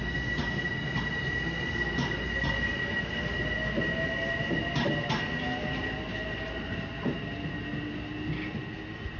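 Metro-North electric commuter train moving past the platform, giving a high steady whine with a second tone above it and a lower tone that climbs slowly midway. Sharp clacks of wheels over rail joints stand out around two and four and a half seconds in.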